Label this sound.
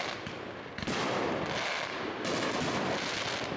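fireworks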